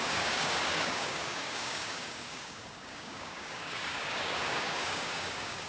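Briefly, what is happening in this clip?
Heavy ocean surf breaking on a rocky shore.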